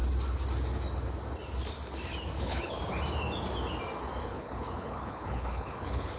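Honeybees humming around an open hive feeder, with a few short bird chirps about two and a half seconds in over a steady low rumble.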